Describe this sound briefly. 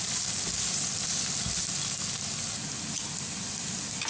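Diced onions, cumin seeds and crushed garlic sizzling in hot sunflower oil in a non-stick frying pan as they are stirred with a spatula.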